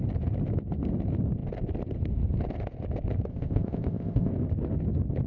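Wind buffeting a camera microphone during a parachute descent: a loud, unsteady rushing rumble of airflow.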